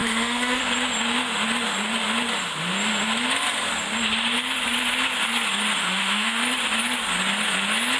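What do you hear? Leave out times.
Cars doing burnouts and donuts: engines held at high revs, the pitch swooping up and down, with tyres spinning and squealing.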